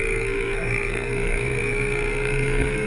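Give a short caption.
Honda 50cc four-stroke minibike engine running steadily under throttle, heard from on the bike.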